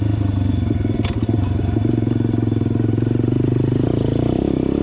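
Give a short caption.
MRF 140 RC-Z pit bike's single-cylinder four-stroke engine running under way, revving up and down through the gears.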